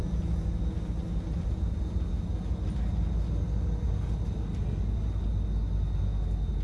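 Transperth bus's diesel engine and ZF Ecomat automatic transmission pulling the bus along, heard from inside the passenger cabin: a loud, deep, steady drone with a thin constant high tone above it.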